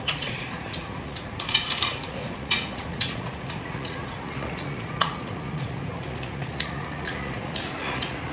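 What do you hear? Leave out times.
Spoons and other cutlery clinking and scraping against bowls and plates while eating: a string of irregular sharp clicks and taps.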